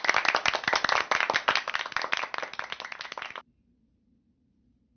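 Applause: many hands clapping in a dense patter that eases off a little, then cuts off abruptly about three and a half seconds in.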